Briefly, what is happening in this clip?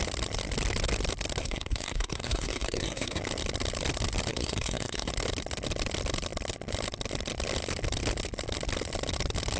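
Wind rushing over the microphone of a bicycle-mounted camera on a fast descent down a gravel road, with tyres crunching and frequent knocks and rattles over the bumps.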